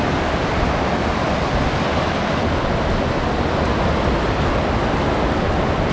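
Steady rush of ocean surf washing up on a sandy beach, with wind blowing.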